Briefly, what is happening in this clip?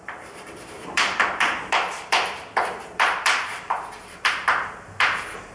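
Chalk writing on a chalkboard.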